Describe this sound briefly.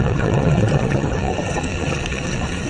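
Underwater sound of a scuba diver breathing through a regulator.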